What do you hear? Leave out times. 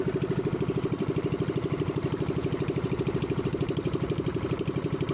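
Engine of a small outrigger fishing boat running steadily at a constant speed, with a rapid even pulse.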